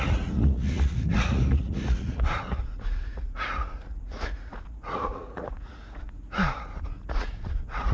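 A runner's heavy breathing, a hard breath about once a second, over the thud of his footfalls.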